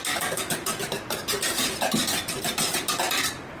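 A whisk scraping and clicking against a stainless steel bowl as gelled crème anglaise is mixed into whipped cream, a quick run of small strokes that stops briefly just before a sharp knock at the end.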